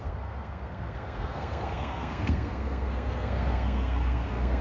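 Road traffic on the street: a low vehicle rumble that grows louder to a peak about four seconds in and eases off near the end, with one short click about halfway through.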